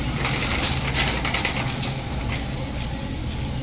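Wire shopping cart rolling on a store floor, its basket and wheels rattling and clicking, over a steady low hum.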